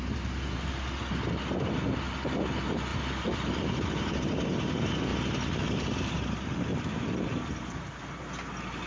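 Goods truck driving, its engine running steadily under an uneven low rumble, heard from the open cargo bed. The rumble eases a little near the end.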